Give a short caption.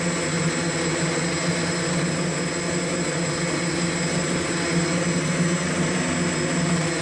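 Electric motors and propellers of an X8 coaxial octocopter running steadily in flight, heard from the camcorder it carries: a loud, even whir with several steady whining tones.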